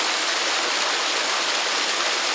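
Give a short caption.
Forest waterfall: a steady, even rush of falling water with no separate splashes or changes.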